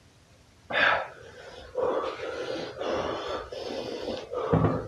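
A man breathing hard through the burn of a Carolina Reaper chip: a sudden sharp intake of breath about a second in, then a run of heavy, hissing breaths, with a short louder low sound near the end.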